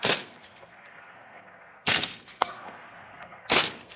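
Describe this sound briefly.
Semi-automatic rifle fire from two rifles, one of them a suppressed AR-15.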